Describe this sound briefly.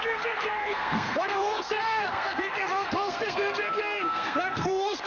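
A man shouting excitedly in long, high-pitched calls.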